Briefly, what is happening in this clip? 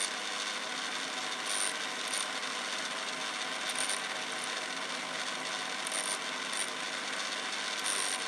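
Homemade Quorn tool and cutter grinder running, its disc wheel of about 80 grit grinding the front relief on a parting tool bit: a steady motor hum and grinding hiss.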